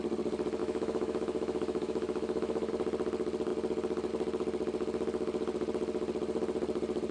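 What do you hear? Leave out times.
The 2016 Kawasaki Vulcan S 650's parallel-twin engine, fitted with a Danmoto Highwayman aftermarket exhaust, is cold-started.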